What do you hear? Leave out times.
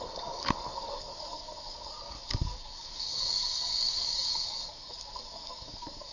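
A scuba diver breathing through a regulator, heard underwater.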